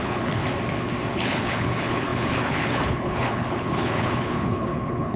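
Soft fabric rustling in a few brief swells as feet are worked through the foot holes of a large skirt cover, over a steady background hiss with a faint steady tone.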